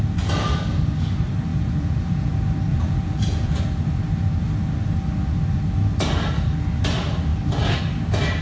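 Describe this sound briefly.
Commercial kitchen sound: a steady low machine hum with a faint steady whine above it, broken by scattered clatters and knocks of metal pots, bowls and utensils.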